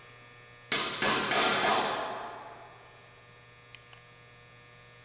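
Claw hammer striking a nail held against the end of an aluminum rod to punch a centering dent for drilling: a quick run of several taps about half a second in, with ringing that dies away over the next second. A steady electrical hum runs underneath.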